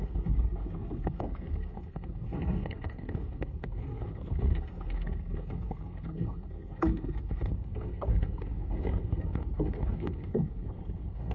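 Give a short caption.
Gusty wind buffeting the microphone of a boat-mounted camera over choppy water, with water splashing against the hull and a few brief knocks.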